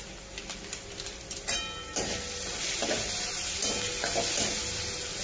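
A steel spatula stirs and scrapes onion, green chili-garlic paste and spice powders frying in oil in a steel kadhai. The food sizzles, and the metal spatula clicks and scrapes against the pan. The stirring gets louder about one and a half seconds in.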